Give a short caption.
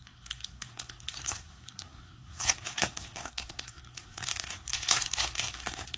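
Plastic wrapper of a 1990 Score football card pack crinkling as it is handled and flexed in the fingers.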